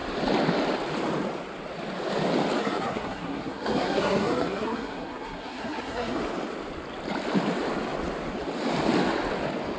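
Small waves washing in over a rocky, pebbly lake shore, swelling and falling every second or two.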